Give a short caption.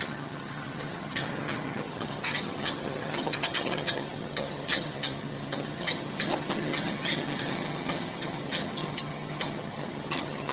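Irregular sharp clinks and knocks of utensils and ice being handled around a glass blender jar, over a steady background hum.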